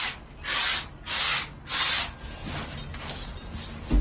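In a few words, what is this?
spray foam gun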